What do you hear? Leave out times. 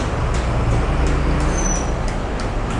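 Street traffic: a steady low rumble of road vehicles.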